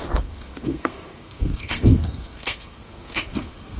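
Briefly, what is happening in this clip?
Grooming scissors snipping through a standard poodle's curly coat where it sticks out beyond a metal comb.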